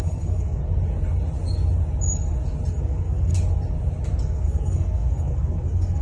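Steady low rumble of the boat's engine running underway.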